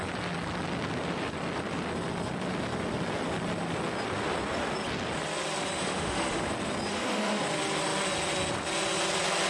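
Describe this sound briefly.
DJI Phantom quadcopter's motors and propellers running close to the microphone, a stack of tones that sinks and rises in pitch as the drone manoeuvres.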